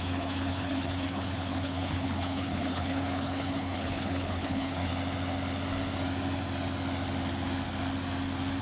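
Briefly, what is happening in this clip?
John Deere 7530 tractor's diesel engine running steadily under load while pulling a mounted reversible plough through stubble, holding an even pitch.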